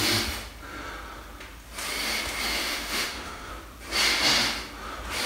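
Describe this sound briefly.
A man breathing hard while throwing strikes.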